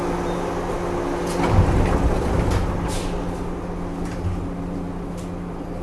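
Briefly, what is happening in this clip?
Interior sound of a JR 103 series electric train's motor car.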